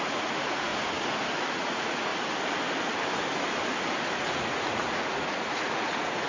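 A steady, even rushing noise that does not rise or fall, with no distinct events in it.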